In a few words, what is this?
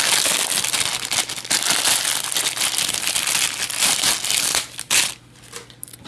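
plastic bag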